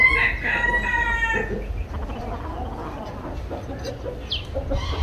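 Rooster crowing once, a single long call that ends about two seconds in.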